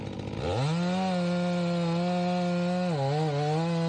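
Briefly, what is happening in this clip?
Stihl MS 500i two-stroke fuel-injected chainsaw revving and cutting wood, its pitch dipping and recovering as the chain bites under load.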